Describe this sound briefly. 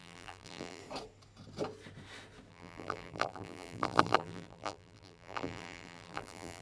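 Scattered light clicks, rubs and scrapes of metal parts being handled by hand, with a faint low steady hum underneath.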